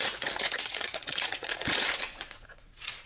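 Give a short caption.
A cardboard trading-card hanger box being handled, with scattered taps and rustles.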